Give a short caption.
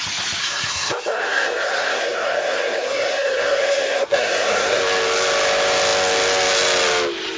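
Steam whistle of K-36 2-8-2 narrow-gauge locomotive No. 488, sounding a chord of several tones.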